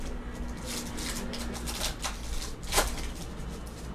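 A trading card pack's wrapper is crinkled and torn open and the cards are handled, making a run of crackling rustles with a sharper one about three seconds in.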